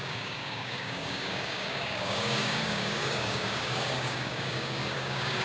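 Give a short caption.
Dirt-track B-Mod race car engines running as the cars circle the track.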